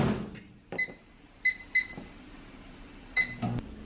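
A microwave oven door is shut with a loud knock, then the keypad gives four short beeps at the same pitch, with light button clicks, as the cook time is set and started.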